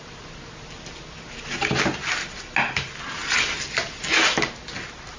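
Hands smoothing and pressing a diamond painting canvas under its plastic film, making a run of short rustles and crinkles. There is a sharp tap about two and a half seconds in.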